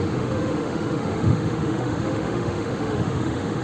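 Steady background noise with a low hum in a room, and a single soft bump about one and a half seconds in.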